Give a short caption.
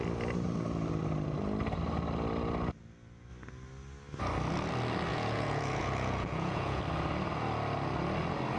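Speedway bike's single-cylinder methanol engine heard from on board during hard laps, its pitch repeatedly rising as it revs up and falling again.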